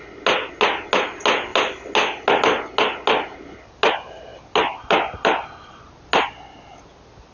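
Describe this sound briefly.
Chalk tapping on a chalkboard as a heading is written.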